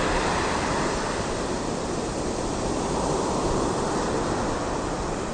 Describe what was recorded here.
Ocean waves and lapping water around feet in the sea foam on Cromer beach. Zoom F1 and Zoom XYH-6 Stereo capsule